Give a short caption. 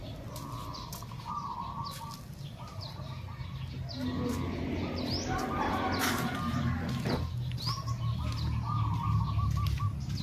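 A rooster crowing several times, over repeated short chirps of small birds and a low steady rumble.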